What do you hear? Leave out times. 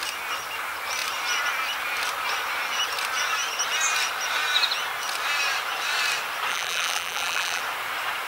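Wild birds calling in a busy chorus of short chirps and warbles.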